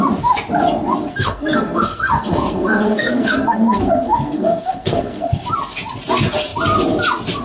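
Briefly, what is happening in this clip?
A litter of Catahoula leopard dog puppies whimpering and yipping as they play, with many short, high calls overlapping.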